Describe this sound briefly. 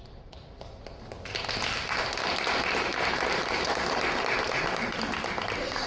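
Small audience applauding.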